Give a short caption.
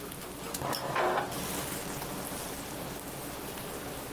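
Egg sizzling in a hot square tamagoyaki pan over a gas flame, with sharp taps of chopsticks and a spatula against the pan now and then.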